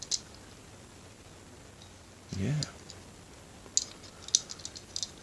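Light, sharp clicks of fingers and fingernails against a small die-cast metal model car as it is turned over in the hand. Two clicks come near the start and a quick run of several clicks in the second half.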